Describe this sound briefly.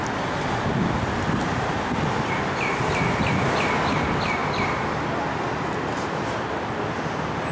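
Steady roar of street traffic.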